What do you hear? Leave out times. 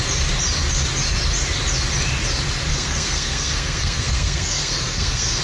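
Outdoor ambience: many small birds chirping high and quick, over a low, uneven rumble.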